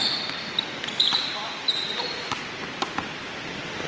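Basketball dribbled on a hardwood gym floor, bouncing at irregular intervals, with short high sneaker squeaks in the first couple of seconds.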